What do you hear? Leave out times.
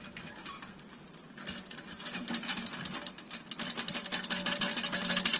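Petromax Loki 2 sheet-steel tent stove being tipped and shaken to empty its ashes.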